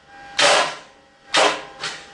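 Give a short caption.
Starter on a seized 1999 Toyota Corolla 1.8-litre four-cylinder engine, engaged over and over.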